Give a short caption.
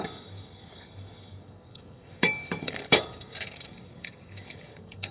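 A tape measure and a metal speed square handled on a wooden trailer deck: a scattering of sharp clicks and light metallic clinks.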